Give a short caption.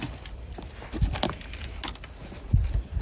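Hand staple gun firing staples through mesh netting into a wooden post: a series of sharp snaps, often in quick pairs, with rustling and handling noise between them.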